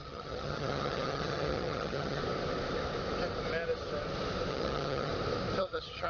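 Steady road and engine noise inside a moving truck's cabin, growing a little louder about half a second in.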